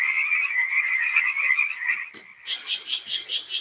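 Frogs calling: a fairly faint rapid pulsing call that stops a little over two seconds in. After a click, a higher, rhythmically pulsing call takes over.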